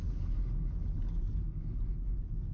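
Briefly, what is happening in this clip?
Steady low rumble inside the cabin of a 2019 BMW 2 Series Active Tourer, a 1.5-litre petrol car with a seven-speed dual-clutch gearbox, driving at city speed: engine and tyre noise.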